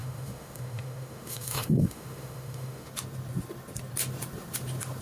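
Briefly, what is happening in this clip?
Small scissors snipping and slitting the thin plastic shrink-wrap on a phone box, with faint crinkling of the film and scattered light clicks.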